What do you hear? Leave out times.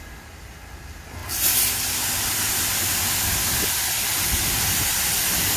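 Automatic gantry car wash running over a parked car: a low machine rumble throughout.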